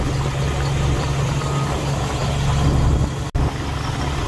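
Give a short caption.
Dump truck's diesel engine running under load, heard from inside the cab.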